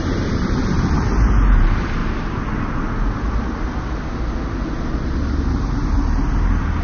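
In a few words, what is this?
vehicle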